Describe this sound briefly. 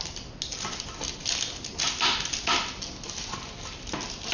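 Rolling pizza cutter slicing through a freshly baked pizza on baking paper: a series of sharp, crisp crunches at uneven intervals, with scraping as the wheel cuts through the crust.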